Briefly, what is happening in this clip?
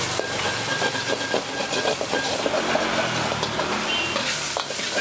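Egg and chicken sizzling in hot oil in a steel wok, with a metal wok spatula scraping and clacking against the pan as the egg is scrambled.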